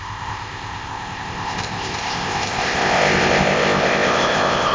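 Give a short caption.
Freight train of hopper wagons approaching and passing close by.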